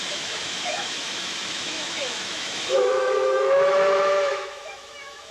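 Steam locomotive 520's whistle sounds one steady blast of about a second and a half, a little after two and a half seconds in, over a steady hiss, then dies away.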